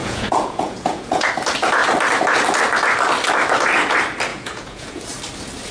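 Audience applauding: a few separate claps, then fuller clapping that dies away after about four seconds.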